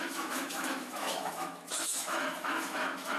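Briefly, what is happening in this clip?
Bull terriers panting fast and steadily while mating, with some whimpering.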